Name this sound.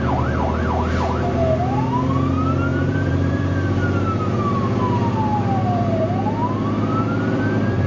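fire engine siren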